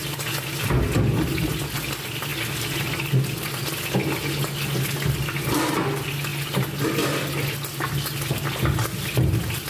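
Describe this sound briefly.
Boneless milkfish (bangus) frying in a pan of hot oil: a loud, steady sizzle with a low hum underneath.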